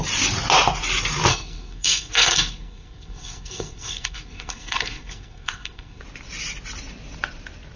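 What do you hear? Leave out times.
Kraft cardstock being folded and pressed flat by hand, with a wooden stick rubbed along the glued fold: scattered papery rubs and swishes and a few sharp snaps.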